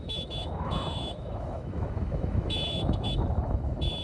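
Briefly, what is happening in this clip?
Motorcycle engine and wind noise throughout.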